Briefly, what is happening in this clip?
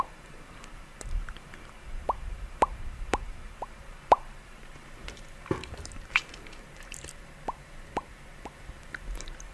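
Mouth sounds made close to the microphone.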